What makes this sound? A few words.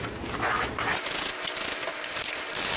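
paper towel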